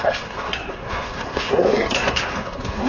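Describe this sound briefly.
Dog playing excitedly, jumping up at a person on a trampoline.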